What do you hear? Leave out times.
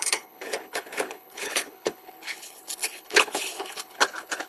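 Kitchen items being handled and set down on a countertop during cleaning: scattered clicks, knocks and rubbing.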